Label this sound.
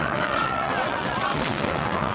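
bangs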